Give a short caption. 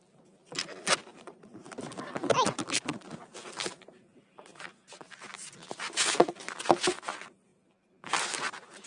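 A ferret scrabbling at and rubbing against the phone: irregular bursts of scratching, rustling and tapping close to the microphone, with short quiet gaps between.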